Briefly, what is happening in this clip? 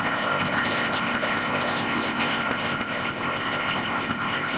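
Fendt tractor pulling a Güttler Greenmaster tine harrow and seeder across grassland: the engine runs steadily under load while the harrow tines rattle over the turf.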